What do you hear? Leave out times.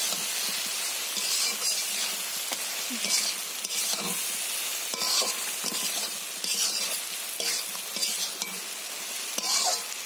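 Jujubes (kul) sizzling in hot oil in a wok with a steady frying hiss.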